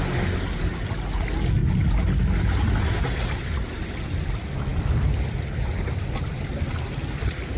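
Wind buffeting the microphone, strongest about one and a half seconds in, over faint lapping of shallow sea water.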